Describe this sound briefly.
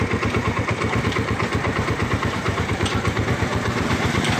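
Motorcycle engine idling steadily with an even beat while a mechanic works on it.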